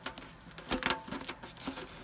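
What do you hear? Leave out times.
Fingernails picking and scratching at the plastic shrink-wrap on a metal trading-card tin: scattered clicks, taps and short crinkles.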